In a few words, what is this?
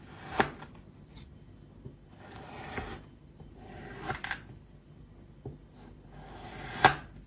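knife cutting sand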